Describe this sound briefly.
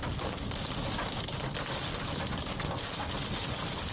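Wind-driven rain and hail pelting a car's windshield and roof from inside the cabin: a dense, steady patter of hits over a constant rush of wind.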